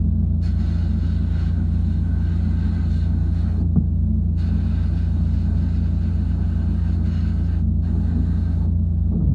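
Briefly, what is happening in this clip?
Abrasive blast cabinet in use on a small toy truck part: a steady low hum.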